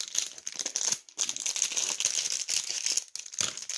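Clear plastic wrapper crinkling and rustling as it is handled and pulled open by hand, broken by two short pauses.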